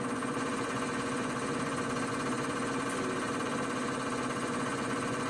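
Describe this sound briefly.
CR926 common rail test bench running an injector test, with its high-pressure pump driven at 800 rpm and holding 160 MPa rail pressure while the injectors spray.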